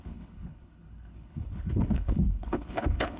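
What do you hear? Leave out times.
Handling noise from a phone being moved about at close range.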